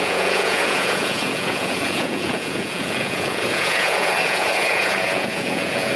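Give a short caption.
AgustaWestland AW189 twin-turbine search-and-rescue helicopter hovering, the rapid beat of its main rotor over steady engine noise.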